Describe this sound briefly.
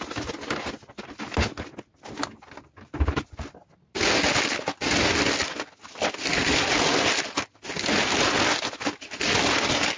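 Dry wood-wool packing and paper rustling and crackling as hands stuff it into a paper-lined laundry basket.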